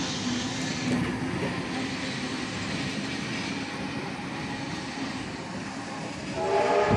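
Heritage passenger carriages hauled by steam locomotive 3801 rolling past on the rails as the train departs, a steady sound of wheels on track. A short horn blast sounds near the end.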